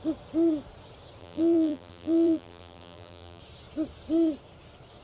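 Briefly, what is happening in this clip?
Owl hooting: short low hoots in pairs and small groups over a steady hiss.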